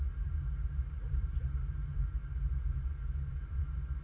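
Steady low rumble inside a Boeing 777-200 cockpit during landing on the runway: engine, airflow and rolling noise, with no distinct events.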